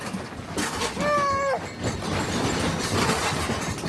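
A room shaking in an earthquake: a steady rattling noise with a few knocks. A cat meows once about a second in, its pitch falling at the end.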